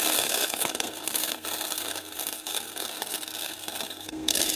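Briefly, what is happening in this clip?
Electric arc welding on a motorcycle sidecar.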